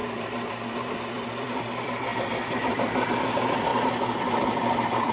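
Philips 3200 Series espresso machine's built-in coffee grinder grinding beans, a steady mechanical whir over a low hum, growing a little stronger in its later part: the grind for the second shot of a double espresso.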